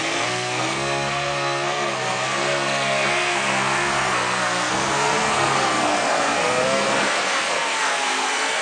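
Light unlimited modified pulling tractor at full throttle, dragging the weight-transfer sled down the track. The loud engine note wavers up and down in pitch as it pulls.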